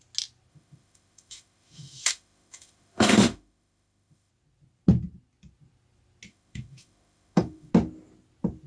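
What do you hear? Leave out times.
Scattered short clicks and knocks of tools and a plastic cordless drill being handled on a tabletop, as work on opening the drill's housing begins.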